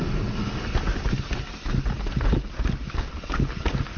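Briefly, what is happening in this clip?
Mountain bike descending a rough trail.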